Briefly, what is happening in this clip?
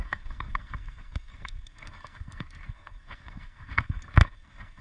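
Mountain bike ridden fast down a dirt forest trail: tyre noise over the ground with frequent sharp knocks and rattles from the bike over bumps.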